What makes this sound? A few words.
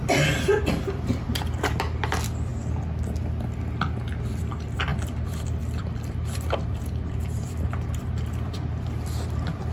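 dog puzzle toy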